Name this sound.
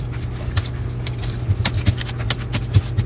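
cable drag chain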